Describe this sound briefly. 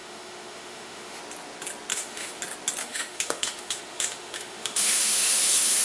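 A fork stirring melted chocolate into cream cheese in a glass bowl, a quick run of light clicks and scrapes against the glass.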